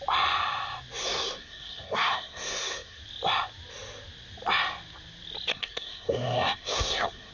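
Animal calls repeating about once a second, each short, over a steady high-pitched hum, with a quick run of clicks partway through.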